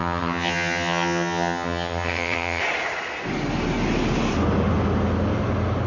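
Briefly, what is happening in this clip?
A run of outdoor rail and aircraft recordings cut together. Jet airliner noise comes first.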